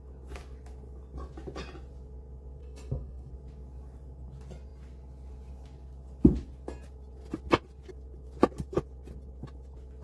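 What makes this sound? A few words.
food preparation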